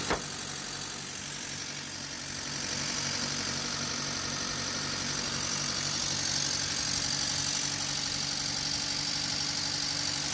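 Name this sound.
car engine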